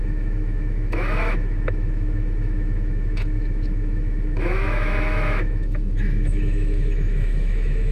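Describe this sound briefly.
Bucket truck's engine and hydraulic boom running as the bucket is swung and lowered: a steady low rumble with a few brief squeaks and short high whines over it.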